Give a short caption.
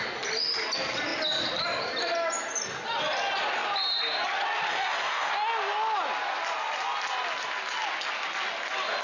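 A basketball being dribbled and bouncing on a hardwood gym floor during live play, with repeated thuds, over a continuous hubbub of crowd voices and shouts.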